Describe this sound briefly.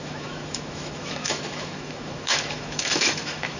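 Soft, scattered clicks and rustles of paper and adhesive being handled as a gold foil leaf is stuck onto a card with foam adhesive dots.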